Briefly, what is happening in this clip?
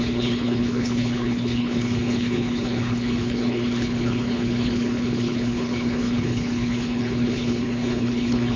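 A steady machine hum with a constant low tone that does not change.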